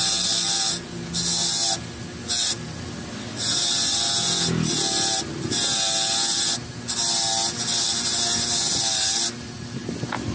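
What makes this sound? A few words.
bench grinder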